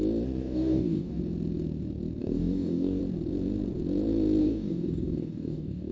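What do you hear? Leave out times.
Dirt bike engine working up a steep off-road climb, its pitch rising and falling as the throttle is worked.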